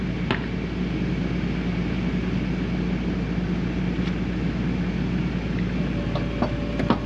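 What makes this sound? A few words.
tow truck winch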